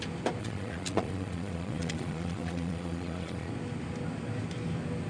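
Steady low hum of an Airbus A319's cabin during pushback, with a faint steady tone running through it. A few sharp clicks sound in the first two seconds.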